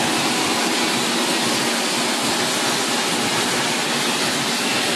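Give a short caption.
CNC plasma cutting torch cutting steel plate: the arc gives a loud steady hiss, with a low steady hum underneath.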